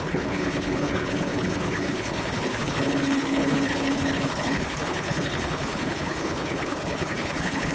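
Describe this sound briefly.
Wonyo two-head computerized embroidery machine running, its needle bars stitching in a fast, even rhythm.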